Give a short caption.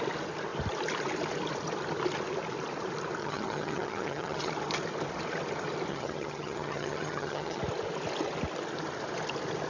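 A shallow rocky mountain stream running over stones.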